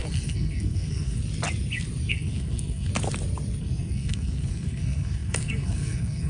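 A few short, high bird chirps over a steady low outdoor rumble, with scattered small clicks.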